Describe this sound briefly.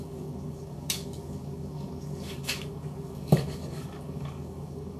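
Knife clinking and tapping against a dish as a roast chicken is carved, with a few sharp clicks.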